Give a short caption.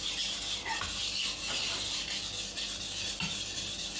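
A stainless steel Global kitchen knife blade is drawn back and forth across a wet whetstone, making a steady rasping scrape with a few short pauses.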